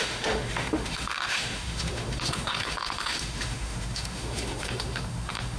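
Irregular light metallic clicks and clinks, a short cluster about a second in and a denser run around the middle, as small Torx bolts and the valve body with its solenoid pack are handled and the bolts are set into their holes.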